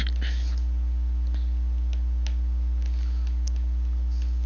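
Steady low electrical hum with faint, scattered clicks of a stylus tapping and stroking on a tablet or pen-display screen while handwriting.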